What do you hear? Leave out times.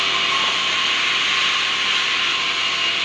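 Sawmill band saw cutting a rubberwood cant lengthwise into boards: a continuous, even sawing hiss of the blade through the wood over a steady machine hum.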